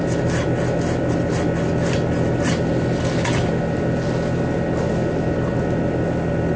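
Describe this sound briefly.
A manual pole pruner cutting and scraping at palm fronds overhead, heard as irregular clicks and scrapes, over a steady mechanical hum.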